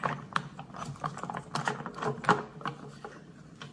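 Key working the lock of a motorcycle's locking fuel cap and the cap being undone and lifted out of the filler neck: a run of small, irregular mechanical clicks and rattles, the sharpest about two and a half seconds in, dying away near the end.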